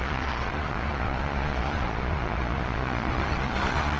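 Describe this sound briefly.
A New York City subway train running across the steel Williamsburg Bridge, its rumble building as it comes closer.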